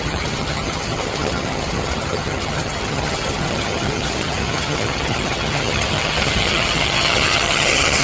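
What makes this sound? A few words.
rain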